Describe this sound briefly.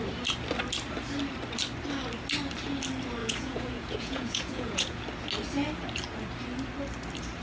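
Close-miked eating sounds from a woman eating saucy barbecue ribs: sharp wet smacks and clicks of the lips and tongue as she sucks sauce off her fingers and chews the meat, scattered irregularly.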